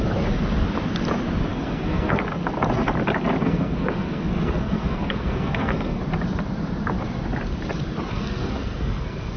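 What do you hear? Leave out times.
Steady rush of fast-flowing canal water under heavy wind buffeting on the microphone, with scattered short clicks.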